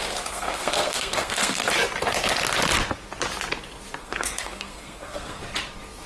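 Packaging crinkling and rustling as the power supply is unwrapped. The dense crinkle lasts about three seconds and is loudest just before it stops, followed by a few short rustles and clicks.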